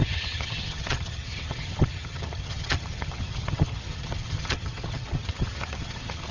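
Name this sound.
clicks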